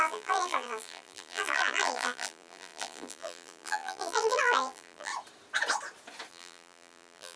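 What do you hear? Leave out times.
Nonverbal voice sounds.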